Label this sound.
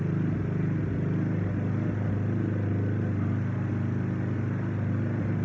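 lawn mower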